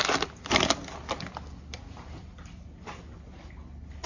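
Plastic snack bag crinkling as it is folded shut, then a sharp knock just under a second in, followed by a few faint taps and clicks over a low steady room hum.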